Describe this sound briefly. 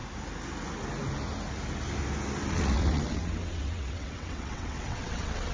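A vehicle passing on a wet road.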